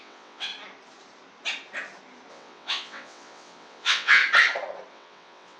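Lhasa apso puppy yapping in short, sharp barks, singly and in pairs, with a quick run of three about three and a half seconds in.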